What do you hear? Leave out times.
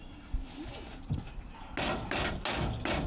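Knocking as a timber batten is fitted into an aluminium greenhouse frame.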